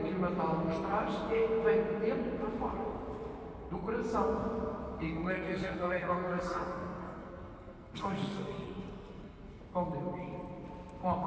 Santo Ildefonso, Portugal - Igreja da Trindade, Porto
Recorded inside Trindade Church in Porto.
Liturgical singing and sermon about happiness and christmas:
"O coração e os olhos são dois amigos leais, quando o coração está triste logo os olhos dão sinais" Luís Otávio
Zoom H4n